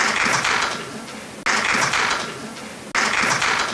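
A short burst of sharp claps, starting suddenly and fading, repeated as an identical loop about every one and a half seconds, about three times.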